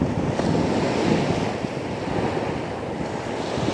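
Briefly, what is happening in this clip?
Waves washing in.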